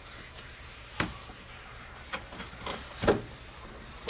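Plastic back cover of an LED TV being handled for separation, giving a few sharp knocks and clicks, the loudest near the end.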